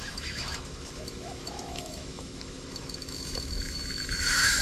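Birds calling over a steady low rumble, with a short curved call about two seconds in and a louder rushing noise near the end.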